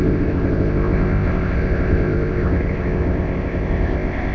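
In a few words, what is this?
motorcycle engine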